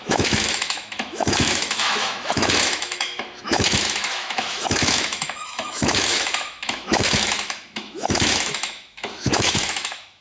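The 1983 Honda CR250's kickstarter is kicked over about ten times, roughly once a second, each stroke a sharp clunk that fades as the two-stroke engine spins freely with its spark plug out. This is a spark test, and the plug is sparking.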